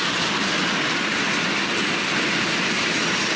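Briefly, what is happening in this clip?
Freight train of covered hopper cars and tank cars rolling past: a steady rumble and clatter of steel wheels over the rails, swelling and easing slightly as the cars go by.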